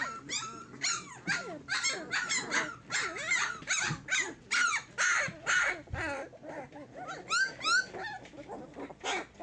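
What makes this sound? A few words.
puppies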